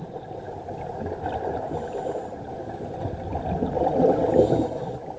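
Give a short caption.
Scuba regulator breathing heard underwater.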